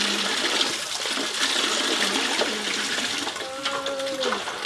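Water pouring steadily from a PVC pipe spigot and splashing as hands wash something under the stream. A faint held tone sounds near the end.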